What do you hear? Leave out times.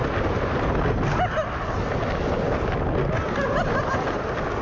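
Wooden roller coaster train running along its track, heard from on board: a steady loud noise of the wheels on the track mixed with wind blowing on the microphone.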